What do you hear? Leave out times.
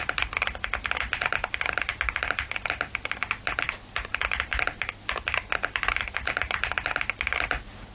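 Fast typing on a QK75 mechanical keyboard with a POM plate, full foam dampening, Aqua King v3 linear switches and PBT keycaps: a dense, continuous run of keystroke clacks.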